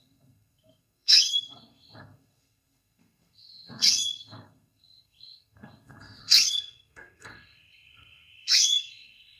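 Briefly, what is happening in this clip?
Female canary calling.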